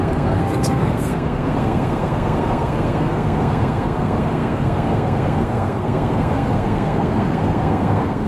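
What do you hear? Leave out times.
Steady road and engine noise inside a moving car's cabin, with a few faint brief sounds over it.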